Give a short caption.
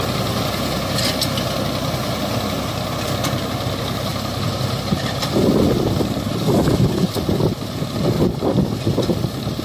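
Tractor engine running under load as its side-mounted wheat reaper-binder cuts standing wheat.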